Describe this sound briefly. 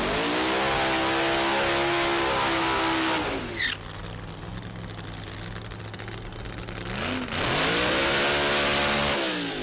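Supercharged alcohol-burning V8s of Top Alcohol Funny Cars at full throttle during burnouts and runs: two loud revs that rise and fall in pitch, a quieter spell.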